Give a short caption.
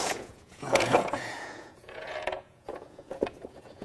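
Cordless drill/driver driving screws into a wooden junction-box lid in several short runs of motor whine.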